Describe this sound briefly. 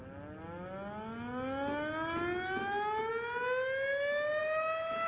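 Federal Signal 2001-SRN outdoor warning siren sounding as a noon whistle.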